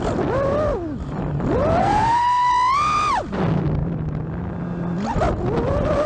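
FPV quadcopter's brushless motors and propellers whining, the pitch swooping up and down with the throttle. The whine falls away sharply several times, sits at a low steady hum for a couple of seconds past the middle, then climbs and drops again.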